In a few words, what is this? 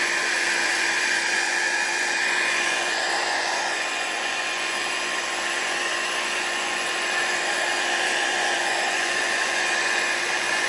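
hair dryer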